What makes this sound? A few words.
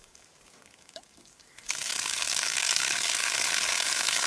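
running water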